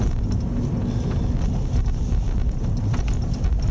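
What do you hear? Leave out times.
Car driving on a narrow country road.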